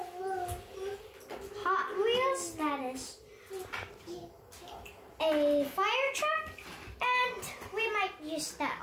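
A child's voice talking and babbling in short stretches, with pauses between, unclear enough that no words were made out.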